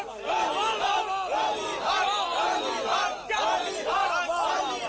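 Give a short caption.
A gathering of men shouting loud acclamations together in repeated waves, one voice calling out over the rest, in answer to a line of the sermon.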